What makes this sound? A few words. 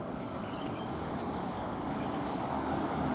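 road traffic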